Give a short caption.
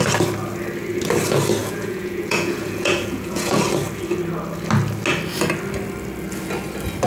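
Metal spoon stirring puffed rice and wet masala in a stainless steel bowl.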